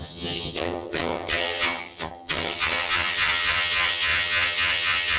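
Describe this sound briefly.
Small hammer tapping rapidly on a painted sheet-metal roofing panel held against a metal backing plate, knocking down the folded corner 'envelope' of a double standing seam.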